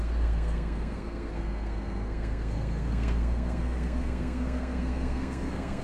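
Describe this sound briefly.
Engine and road noise heard inside a moving vehicle: a steady low rumble.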